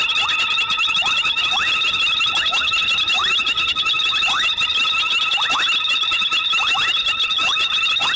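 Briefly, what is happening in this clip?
Night chorus of frogs and insects: a dense, high, pulsing trill runs throughout.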